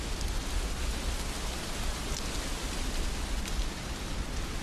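Heavy rain falling steadily, with a low rumble underneath and a few sharp drop ticks close by, the clearest about halfway through.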